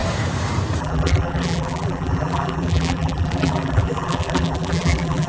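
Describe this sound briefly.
Freight train cars rolling past: a steady low rumble of steel wheels on the rails, with faint clicks over the joints.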